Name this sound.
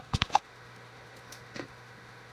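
handling noise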